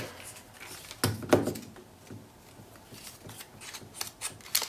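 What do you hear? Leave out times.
Paper pieces and a plastic liquid-glue bottle handled on a cutting mat: scattered light taps, clicks and paper rustling.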